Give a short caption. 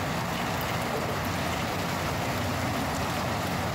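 Steady rain falling, with scattered drops ticking close by, over a low rumble.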